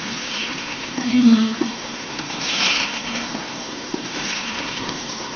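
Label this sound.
pencil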